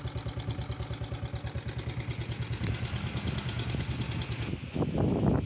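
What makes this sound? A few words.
motorcycle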